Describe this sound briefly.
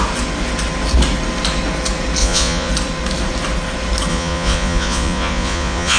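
A person eating with her fingers: small chewing and lip-smacking clicks.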